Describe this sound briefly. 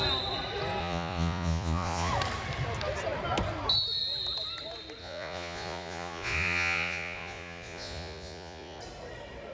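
Basketball being dribbled and bouncing on a hardwood gym court, a run of sharp thuds over indistinct voices of players and onlookers.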